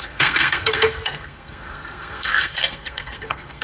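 Handling noise from a plastic plug-in power adapter and its cable being picked up: light clicks and scratchy rustles, one cluster in the first second and another about two and a half seconds in.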